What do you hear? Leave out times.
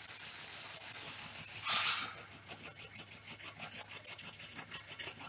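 Tobacco shredding machine running and chopping tobacco leaf into fine shreds.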